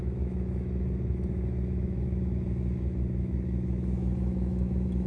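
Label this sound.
boat engine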